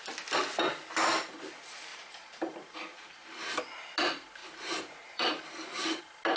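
Finely set block plane taking a series of about a dozen short strokes across the wooden sole of a coffin smoother plane, roughly one or two a second and often in pairs, shaving off high spots to flatten the uneven sole.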